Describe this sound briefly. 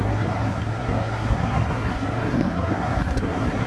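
Motorcycle engine running steadily at cruising speed, heard with wind rushing over the microphone.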